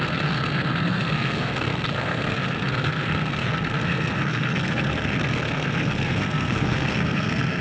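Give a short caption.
Steady wind rush and road noise on a bicycle-mounted camera while riding at speed, loud and unbroken.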